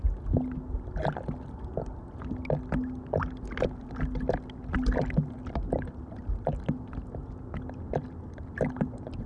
Utena, Lithuania, lakeshore stones
3 channell recording: a pair of small omnis between stones at lakeshore and geophone on the biggest stone